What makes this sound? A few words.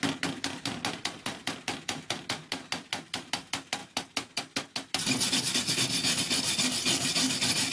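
chipping hammer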